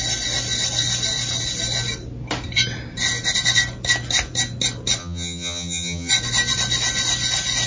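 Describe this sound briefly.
Fingertips rubbing loose holographic glitter into a glue-coated tumbler: a dry, scratchy brushing that flattens the glitter onto the cup.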